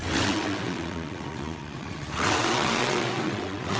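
Monster truck engine revving hard in repeated surges as the truck accelerates and pulls up into a wheelie.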